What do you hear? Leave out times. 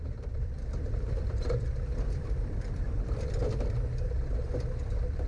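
Four-wheel-drive vehicle driving over a rough, rocky track: a steady low rumble of engine and tyres with scattered knocks and rattles, heard from a camera mounted on the bonnet.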